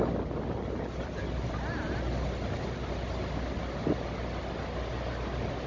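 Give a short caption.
Steady drone of a tour boat's engine under a wash of rushing water and wind on the microphone.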